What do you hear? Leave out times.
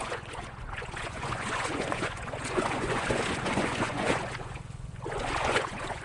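Shallow muddy water sloshing and splashing in repeated noisy surges as a long-handled wire-mesh leech scoop is pushed through it and a person wades.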